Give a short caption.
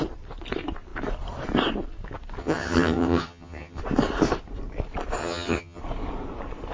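Biting and chewing braised lamb intestine close to the microphone.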